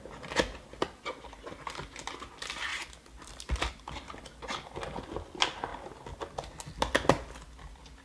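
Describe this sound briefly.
Trading cards and their packaging being handled: irregular rustling and crinkling with light clicks and taps as cards are slid out, shuffled and tapped together.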